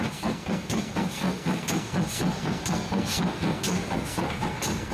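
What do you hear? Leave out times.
GWR Manor-class two-cylinder 4-6-0 steam locomotive 7820 Dinmore Manor working a short goods train past.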